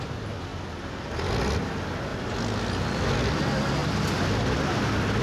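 Hot farm pulling tractor's diesel engine running, growing louder from about halfway through.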